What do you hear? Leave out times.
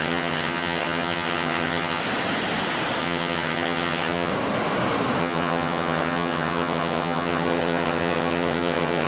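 Steady, even rush of flowing water from a rocky stream and small waterfall.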